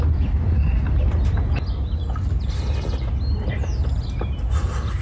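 Outdoor ambience: a steady low rumble of wind on the microphone, scattered small clicks, and a few high bird chirps about three to four seconds in.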